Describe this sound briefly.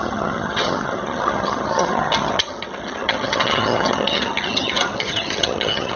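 Small clicks and ticks of fingers handling a rotary mini grinder's brass collet and collet nut while they are fitted and screwed onto the tool's nose, the motor off, over a steady background hiss.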